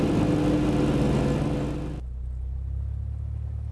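Lockheed Super Constellation's Wright R-3350 radial engines heard from inside the cabin: a loud, steady drone with a steady hum in flight. About two seconds in it changes abruptly to a quieter, dull low drone of the engines running at low power with the aircraft on the ground.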